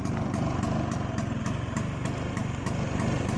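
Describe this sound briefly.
1964 Vespa 150 VBB2T scooter's single-cylinder two-stroke engine idling steadily on its stand.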